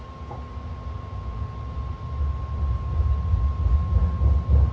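Inside a BART Fleet of the Future rail car as the train pulls out of the station: a low rumble of wheels and traction motors that grows steadily louder as the train picks up speed, with a thin steady high tone throughout.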